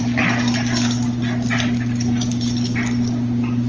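Two dogs play-fighting: short, scattered dog noises with a few sharp peaks, over a steady low hum.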